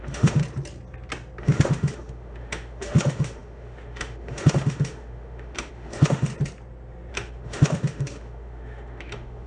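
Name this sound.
kick starter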